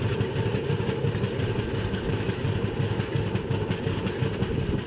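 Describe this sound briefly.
Passenger express train running along the track: a steady, continuous noise of the coach and its wheels on the rails.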